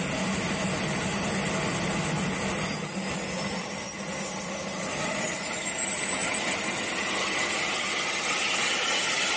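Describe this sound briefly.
Twin jet engines of a radio-controlled A-10 model jet whining at idle.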